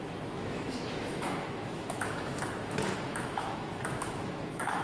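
Table tennis rally: the ball clicking off the bats and bouncing on the table, about two strikes a second, starting about one and a half seconds in.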